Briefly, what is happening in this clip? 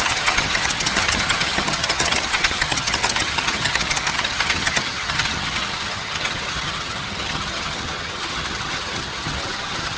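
HO scale model train running on KATO Unitrack: a steady rolling rattle of small wheels on track, with dense fine clicking.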